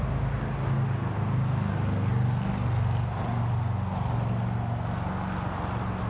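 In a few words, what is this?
vehicle engine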